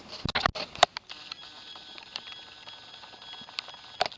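A few sharp clicks and knocks from hands working among the hoses and metal parts of a truck engine bay, with faint steady high tones in the background.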